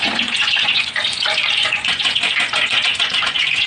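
Hot cooking oil sizzling and crackling in a wok around battered banana fritters being deep-fried, a dense steady patter of tiny pops.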